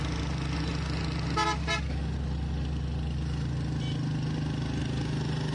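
Two short vehicle-horn toots, in quick succession about one and a half seconds in, over a steady low rumble of a vehicle on the move.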